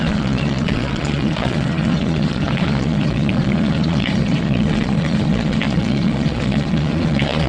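Wet crab-pot rope being hauled in hand over hand, with water trickling and dripping off the line in a crackling hiss over a steady low rumble. A few sharp knocks come through it, the loudest about a second in.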